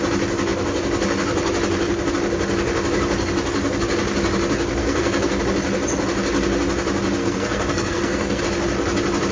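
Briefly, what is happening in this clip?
A GE P42DC Genesis diesel locomotive running at speed, heard from inside its cab: a constant steady hum and rumble of the engine and wheels on the rails, with a few faint clicks.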